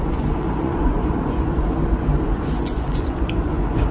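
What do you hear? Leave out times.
A feather wand cat toy rustling and lightly clinking in irregular short bursts as a cat paws and bites it, its metal clip and beads jingling.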